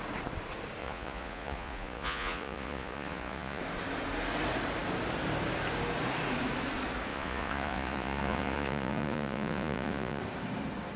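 Street traffic noise with a heavy vehicle's engine passing close by, swelling over several seconds and then easing off.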